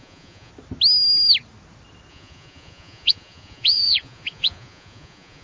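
A sheepdog handler's shepherd's whistle giving commands to a working Border Collie: a long note that rises, holds high and drops away, a short rising pip, a second long held note, then two quick rising pips.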